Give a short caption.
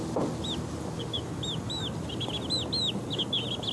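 A brood of two-week-old chicks peeping nonstop, many short high chirps overlapping in bunches, with a few soft knocks among them.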